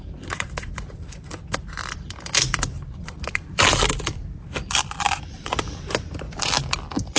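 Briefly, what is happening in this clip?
Clear plastic protective film being peeled off a steering wheel's metal spoke trim.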